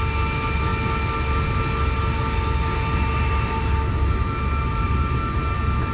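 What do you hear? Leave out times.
Helicopter turbine engine running, heard from inside the cockpit: a loud low rumble under a steady whine.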